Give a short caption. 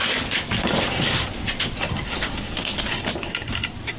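Irregular clicks, knocks and short scrapes of a small hand tool and carved wooden puppet parts being handled and worked by hand.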